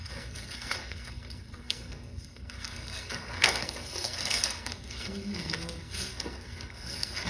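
Bible pages being leafed through and turned, a series of soft paper rustles with one louder rustle a little under three and a half seconds in, over a steady low hum.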